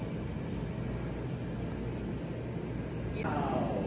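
Steady low background rumble and hum with no distinct events, then a brief voice near the end.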